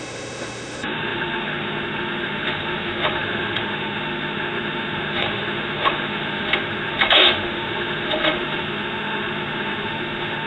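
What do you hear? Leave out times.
Steady electrical hum of several even tones with scattered faint clicks.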